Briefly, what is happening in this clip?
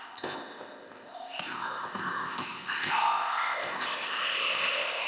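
Indoor basketball game in a gym: a basketball being dribbled on the hardwood floor.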